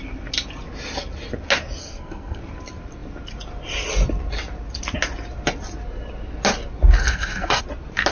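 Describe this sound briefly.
People eating at a table: scattered light clicks and clinks of plates and cutlery.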